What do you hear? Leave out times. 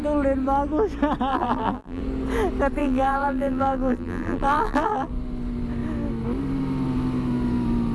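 Sport motorcycle engine heard from the rider's seat under way, running steadily at cruising speed with a rumble of wind and road.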